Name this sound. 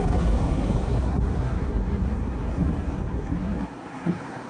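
vehicle engine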